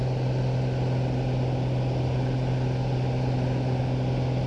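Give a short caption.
Single-engine high-wing plane's piston engine and propeller at takeoff power, heard inside the cabin as a loud, steady drone.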